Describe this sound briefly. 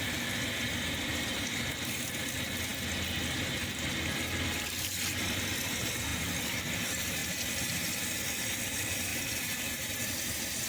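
Hose water gushing steadily through a Suzuki Wagon R's removed catalytic converter and splashing onto a concrete floor, flushing out the carbon that had fully blocked it. A steady low hum runs underneath.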